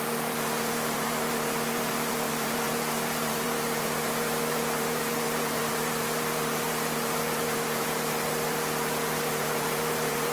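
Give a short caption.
Passenger speedboat's engine running steadily at cruising speed, a constant drone over the hiss of rushing water and wind.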